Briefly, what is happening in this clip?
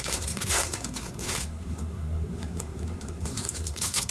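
Wrappers of 2014 Panini Prizm football card packs being torn open and crinkled.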